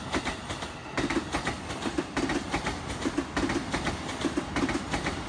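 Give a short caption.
An E233-series electric commuter train passes close by, its wheels clacking rhythmically over the rail joints.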